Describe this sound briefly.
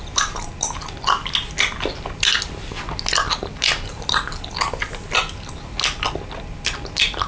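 A person chewing a wad of Hubba Bubba bubble gum with the mouth close to the microphone.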